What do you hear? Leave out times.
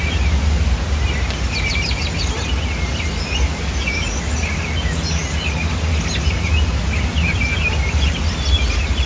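A chorus of many songbirds singing and calling at once.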